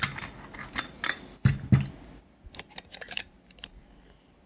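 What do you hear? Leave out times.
Rapid metal clicks and rattles as a small pin tumbler lock cylinder is worked loose from a bench vise and handled.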